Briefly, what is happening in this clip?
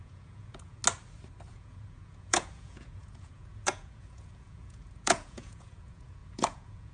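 Slime being pressed and folded by hand, giving sharp clicking pops from trapped air, about ten of them spread irregularly, over a low steady hum.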